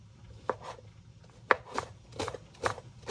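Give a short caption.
Knife chopping food on a cutting board.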